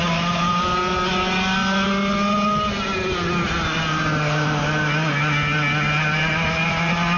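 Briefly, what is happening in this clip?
A 100cc two-stroke kart engine at racing speed, heard from onboard, its pitch rising and falling again and again as the throttle opens and closes.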